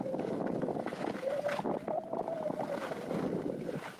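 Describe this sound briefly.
Skis scraping and hissing over packed snow during a downhill run, with wind buffeting the microphone.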